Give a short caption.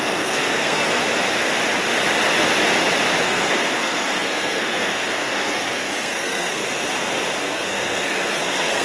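Ocean surf.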